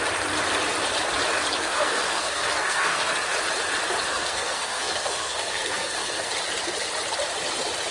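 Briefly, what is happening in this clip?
River water running steadily over stones, a continuous even rushing.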